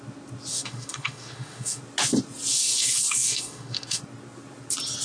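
LP record jackets being handled and swapped: scattered light taps and clicks, a sharper knock a little under two and a half seconds in, then a second or so of papery rustling.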